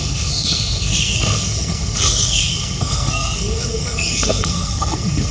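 Outdoor forest ambience: a steady, faint high insect drone with a few short, high chirps in the first half. Two sharp clicks come near the end.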